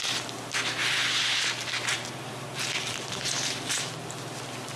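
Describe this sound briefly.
Soft oiled noodle dough being worked by hand in plastic gloves and with a plastic scraper on a silicone mat.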